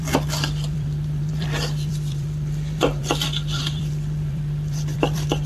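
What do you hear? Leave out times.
Kitchen knife chopping tomato on a wooden cutting board.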